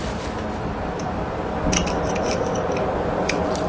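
Light metallic clicks and ticks of a small hex driver and tiny screws against the crankcase and connecting rod of an OS FF-240 Pegasus model engine during disassembly: a sharp knock at the start, a cluster of clicks about two seconds in and another click near the end.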